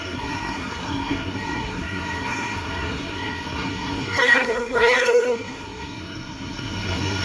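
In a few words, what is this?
train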